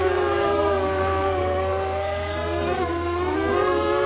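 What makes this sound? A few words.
drone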